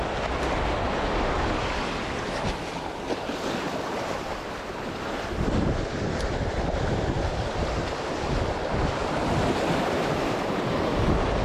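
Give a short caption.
Sea waves breaking and washing over the rocks of a stone jetty, with wind buffeting the microphone in gusts.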